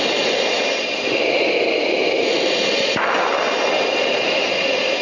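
Steady rushing hiss of an open aircraft radio channel with in-flight engine and air noise behind it. A click about halfway through changes the hiss, and another click comes near the end as the next transmission is keyed.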